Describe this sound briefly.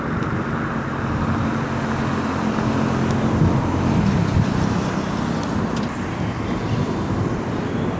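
Road traffic noise: cars and other vehicles passing steadily.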